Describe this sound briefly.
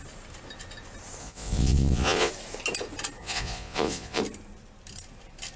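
Wrench work on the alternator bracket of a small-block Chevy: a string of irregular metallic clicks and clinks as the adjuster bolt is turned out.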